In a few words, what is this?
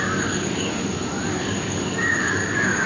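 crow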